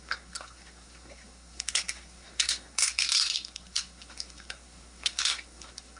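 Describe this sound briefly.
Close-up eating sounds: shellfish shells cracking and crunching, with chewing.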